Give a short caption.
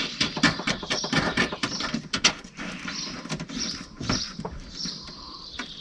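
Irregular clicks, taps and knocks from a gloved hand working on parts inside a Nissan Qashqai's open tailgate.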